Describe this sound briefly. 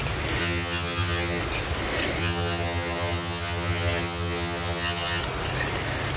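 Knife blade shaving thin curls off a wooden stick while carving a feather stick: soft scraping strokes with a few sharp clicks. A steady high-pitched insect drone runs underneath.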